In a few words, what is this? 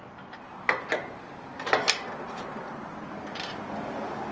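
hardware handling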